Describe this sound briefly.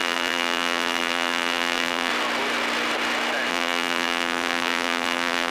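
Steady drone of a Piper Seneca's twin piston engines and propellers in flight, heard inside the cockpit, loud and unchanging.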